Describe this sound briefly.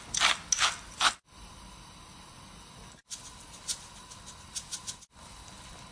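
Kitchen work sounds in short cut-together clips.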